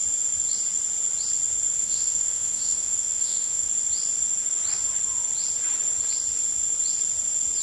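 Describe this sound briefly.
Steady high-pitched drone of insects.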